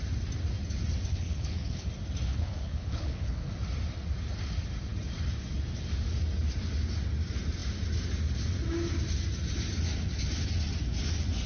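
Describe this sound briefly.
Freight train cars (covered hoppers and gondolas) rolling past close by: a steady, heavy low rumble of steel wheels on rail with wheel clatter.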